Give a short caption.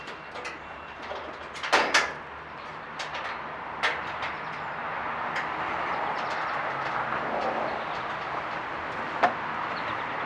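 Scattered knocks and clanks from hands-on work hanging a window evaporative cooler, over a steady outdoor hiss.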